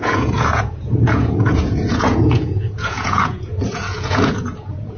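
Metal spatula stirring and mashing thick, wet mustard-greens saag in a stainless steel kadai: repeated squelching, scraping strokes with short gaps between them, the spatula working down to the pan's bottom to keep the saag from sticking.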